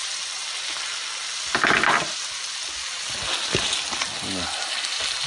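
Garlic butter with sliced onion, ginger and garlic sizzling in a wok as a steady frying hiss. A louder rough burst comes about two seconds in, and a few light clicks follow later.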